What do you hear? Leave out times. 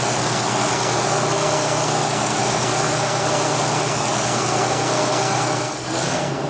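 Detroit Diesel 24V71 two-stroke V24 diesel engine running steadily.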